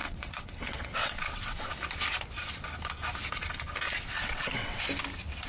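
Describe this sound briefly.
Clicks, rattles and scrapes of hand work at the car's rear differential housing.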